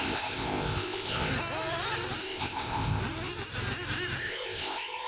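Several 1/8-scale nitro buggy engines buzzing and revving around the track. Their high pitches rise and fall as the cars accelerate and brake through the corners.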